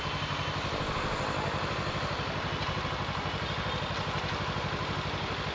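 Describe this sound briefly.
Kawasaki Z650's parallel-twin engine idling steadily, its exhaust giving an even, pulsing beat.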